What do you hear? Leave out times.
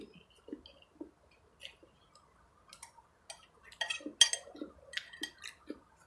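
Someone eating noodle soup: scattered sharp clinks of a fork and spoon against a bowl, with chewing between them.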